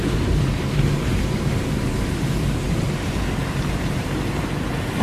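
Steady road and engine noise of a moving car heard from inside the cabin, a low rumble with hiss, with rain on the car.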